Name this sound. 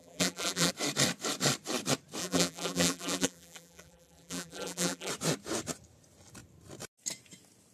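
hand tool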